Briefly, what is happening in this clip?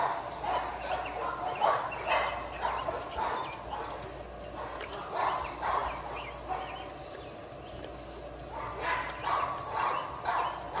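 Several pit bull puppies eating dry kibble from a metal bowl.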